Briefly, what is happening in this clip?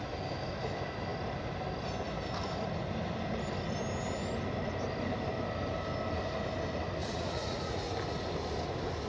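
Diesel-hauled passenger train approaching and running across a viaduct, its rumble growing steadily louder.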